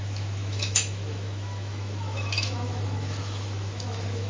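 Kitchen utensil clinks while lemons are squeezed by hand over a steel kadai: one sharp clink about a second in and a lighter click about halfway through, over a steady low hum.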